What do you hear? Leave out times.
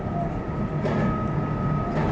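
Meitetsu limited express train running on the rails.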